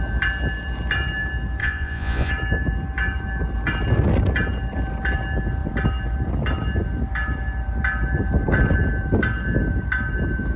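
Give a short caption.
Diesel freight locomotives rumbling past at close range.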